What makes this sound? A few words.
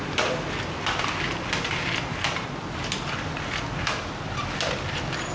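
knocks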